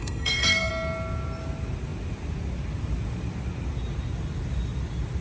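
Steady low outdoor rumble, with a short click and then a ringing tone with several overtones about half a second in, fading out after about a second and a half.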